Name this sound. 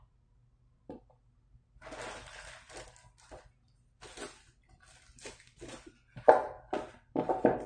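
plastic bag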